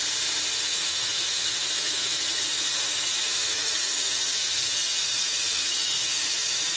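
Belt grinder grinding a hardened steel knife blade flat against its platen: a steady, even hiss. This is the final grinding of the bevels after heat treat.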